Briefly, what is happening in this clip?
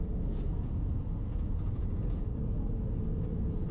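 Bus engine running with heavy road rumble, heard from on board; the engine note slowly falls and climbs again as the bus changes speed, with a few sharp rattles or knocks scattered through.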